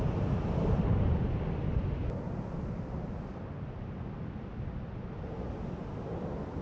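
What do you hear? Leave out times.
Ocean surf breaking and washing up the sand, with wind on the microphone.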